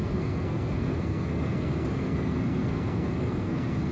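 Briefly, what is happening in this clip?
Jet engines of a four-engined airliner running at takeoff thrust, heard from inside the cabin: a loud, steady rushing noise with a low steady hum, through lift-off and the initial climb.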